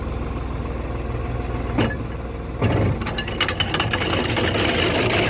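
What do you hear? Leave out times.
New Holland 5620 tractor's diesel engine running steadily with a mulcher hitched behind.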